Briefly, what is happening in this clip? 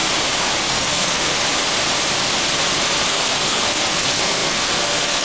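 Sunflower seed dehulling machine running: a loud, steady rushing hiss of seeds and hulls streaming over vibrating trays, with a faint steady tone underneath.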